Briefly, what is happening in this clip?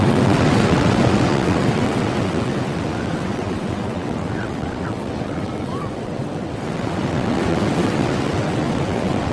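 Ocean surf.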